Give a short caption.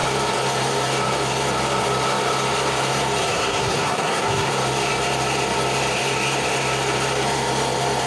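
Vintage Delta 18-inch scroll saw running steadily, its reciprocating blade cutting through half-inch oak with a constant hum and buzz.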